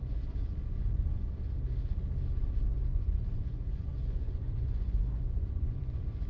stromboli, aliscafo to salina - engine vibrations
the aliscafos are very fast, but they sound as if they would crash within the next minute